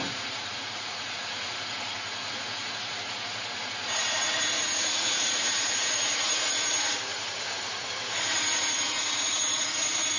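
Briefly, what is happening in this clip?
Large bandsaw running steadily.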